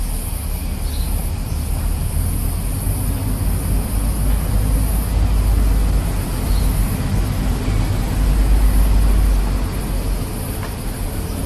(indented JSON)
{
  "title": "Livadia, Andros, Greece - Church square at midday",
  "date": "2019-07-02 13:00:00",
  "description": "In the small square in front of the church, right by the road that ascends through the village. It is very quiet - only occasional cars and motorbikes pass by.",
  "latitude": "37.82",
  "longitude": "24.93",
  "altitude": "59",
  "timezone": "Europe/Athens"
}